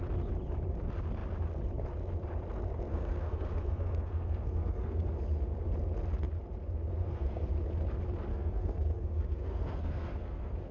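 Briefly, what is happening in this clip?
Heavy wind buffeting on the microphone of a camera moving at speed down a road, a loud, steady low rumble with brief gusty swells.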